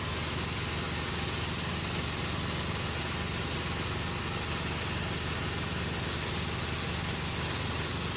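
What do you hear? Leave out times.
A small engine running steadily at an unchanging speed.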